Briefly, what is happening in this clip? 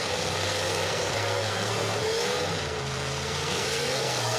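Several demolition derby car engines revving hard at once, their pitch rising and falling over and over as the drivers gun and back off the throttle.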